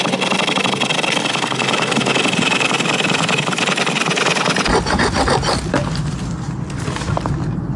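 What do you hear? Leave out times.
A knife rasping against a sycamore stick in a fast, dense run of strokes.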